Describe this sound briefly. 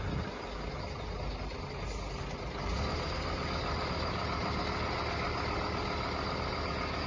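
Scania P230 lorry's diesel engine running as the lorry drives slowly past and turns.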